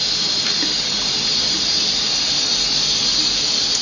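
Steady hiss of a gas stove burner heating oil in an open aluminium pressure cooker.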